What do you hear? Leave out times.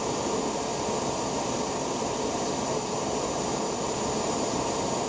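Homemade 3D-printed gas turbine jet engine running at a constant speed: a loud, even rush with a steady high whine that holds its pitch throughout.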